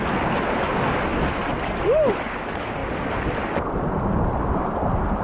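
Loud, steady rush of whitewater as a canoe runs a big wave train in a high-water rapid. A brief rising-and-falling tone sounds about two seconds in.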